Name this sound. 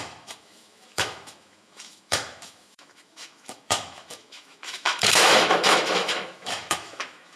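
football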